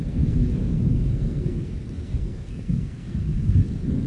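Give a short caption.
Thunder rolling in deep rumbles with rain falling.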